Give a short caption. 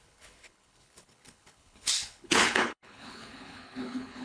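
A flat chisel paring thin shavings from a small wooden block by hand: light scattered clicks and scrapes.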